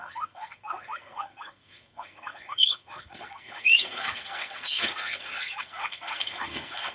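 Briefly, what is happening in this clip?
Excited young guinea pigs squeaking and chirping in a busy, constant stream of short calls. Several loud, sharply rising wheeks break through it at intervals.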